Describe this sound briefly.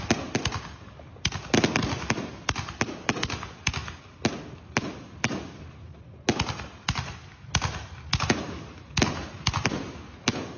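Aerial fireworks going off.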